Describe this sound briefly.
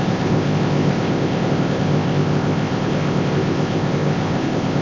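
Single-engine float plane's engine and propeller droning steadily in level cruise: a constant low hum over an even rush of airflow noise.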